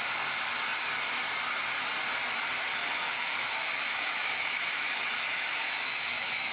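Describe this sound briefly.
Hypertherm 130 plasma torch on a CNC cutting machine cutting through 25 mm mild steel plate: the plasma arc makes a loud, steady hiss, with a thin high whistle held through it.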